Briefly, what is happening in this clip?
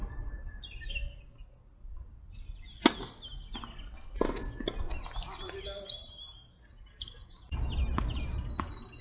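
Tennis ball struck by rackets in a doubles rally: a string of sharp pops.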